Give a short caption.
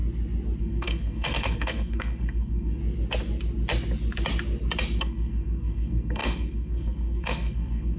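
Irregular light clicks and taps from a nail polish bottle and brush being handled as toenails are painted, over a steady low electrical hum.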